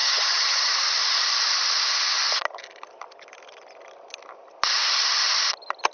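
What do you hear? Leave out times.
Gas torch flame hissing, heating metal to melt it.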